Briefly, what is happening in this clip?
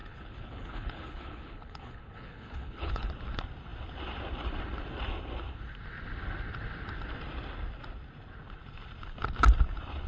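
Skis or a snowboard scraping down a groomed slope.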